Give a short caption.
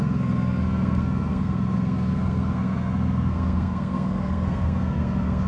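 A ship's engine droning steadily: a loud, even low hum with fainter higher tones, over a wash of water noise.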